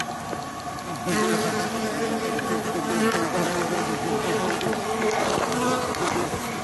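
A flying insect buzzing close by, starting about a second in, its pitch wavering as it moves about.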